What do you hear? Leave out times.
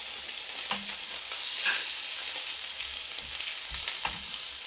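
Thick slices of marbled beef sizzling in a hot frying pan, with a steady hiss and a few light clicks as metal tongs turn the pieces.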